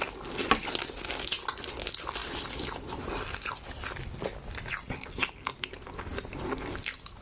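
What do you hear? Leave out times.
Close-miked eating: a man biting and chewing small crisp baked choux-puff snacks (Oven Home Run Ball), with many irregular crunches and wet chewing.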